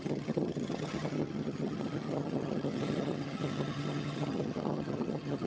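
Kubota farm tractor's diesel engine running steadily while it drives across loose dirt, pushing soil with its front dozer blade; a dense low, rapid chugging with no break.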